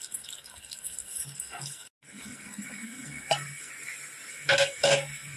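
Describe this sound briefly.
Metal ladle scraping and stirring thick chicken curry in an aluminium pot.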